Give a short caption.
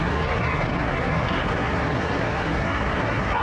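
Steady outdoor city noise over a recovery site.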